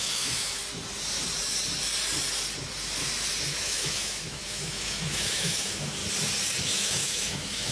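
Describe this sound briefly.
GWR pannier tank locomotive No. 1369 pulling away, with a loud continuous hiss of steam venting at track level, typical of open cylinder drain cocks.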